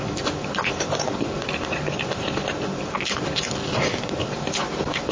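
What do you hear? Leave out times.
Close-miked mouth sounds of eating soft cream sponge cake with a berry filling: irregular chewing with many small wet clicks and smacks.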